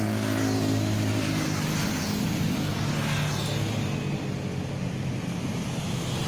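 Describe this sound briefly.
A motor engine running, its pitch drifting up and down a little, with a few brief hissing rushes.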